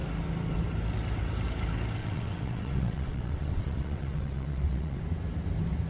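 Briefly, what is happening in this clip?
A steady low engine hum with an even rushing noise over it.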